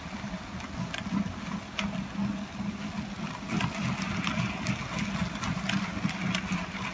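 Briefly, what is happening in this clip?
N gauge model trains running on the track.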